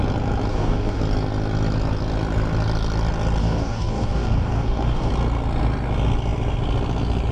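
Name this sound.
motorcycle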